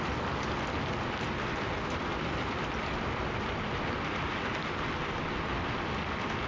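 Steady faint hiss of background noise, with a few faint scattered ticks.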